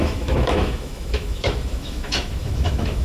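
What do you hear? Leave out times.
Knocks and a short scrape as parts are slid into place and fitted on an IBC water tank's cage.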